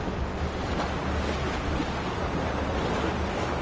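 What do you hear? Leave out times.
Calm sea water washing and lapping against shoreline rocks in a steady, even wash, with a low steady rumble underneath.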